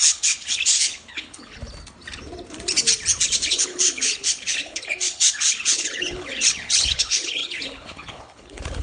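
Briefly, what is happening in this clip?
A flock of budgerigars chattering in an aviary.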